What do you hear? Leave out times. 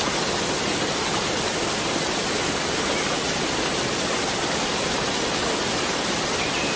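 Waterfall's steady, even rush of falling water, with a few faint bird chirps above it.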